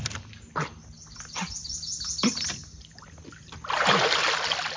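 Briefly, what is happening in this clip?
Swamp water splashing and sloshing around a man wading chest-deep and grappling by hand for a catfish in a submerged pipe.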